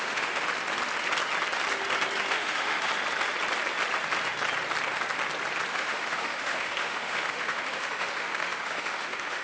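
A large audience applauding steadily, easing off slightly near the end.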